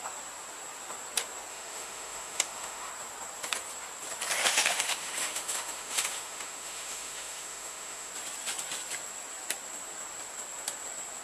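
A steady high-pitched insect drone in forest, with a few sharp clicks and knocks scattered through it as a man works by hand at a bamboo frame. A short burst of rustling, the loudest sound, comes a little before the middle as he moves about on the leaf litter.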